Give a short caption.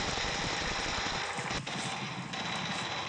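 Automatic gunfire from several weapons in a firefight.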